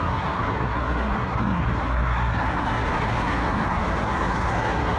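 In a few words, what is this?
road traffic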